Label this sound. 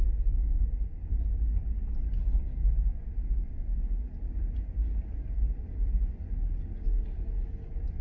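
car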